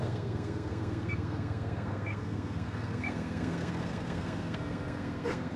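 A small car engine idling steadily. Three short, high beeps sound about a second apart early in the clip.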